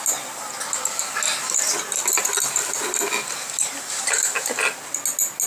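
Handling sounds of crocheting close to the microphone: a metal crochet hook and wool yarn being worked by hand, giving many light, irregular clicks and soft rustles.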